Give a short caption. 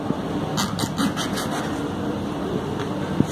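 Small kitchen knife sawing through a tomato held between two forks, in three long stretches of steady rasping. Between the stretches come sharp clicks as the slices are finished.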